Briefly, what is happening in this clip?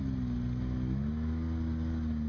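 Engine of a side-by-side UTV heard from on board, running steadily at low speed, its pitch dipping and rising again several times as the throttle is eased off and reapplied.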